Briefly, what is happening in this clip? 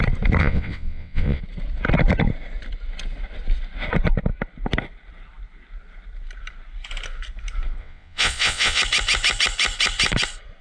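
Airsoft electric rifle firing close by.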